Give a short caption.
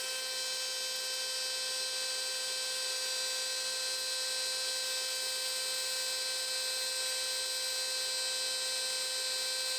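A door jamb spray gun hissing in short, uneven bursts over a steady hum from the shop air compressor.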